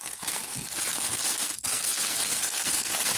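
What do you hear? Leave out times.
Plastic packaging crinkling and rustling as hands open a plastic mailer bag and unwrap a slicer set from its clear plastic bag.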